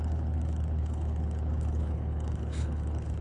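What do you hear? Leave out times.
Floatplane's propeller engine at full power on its takeoff run: a steady drone with many overtones.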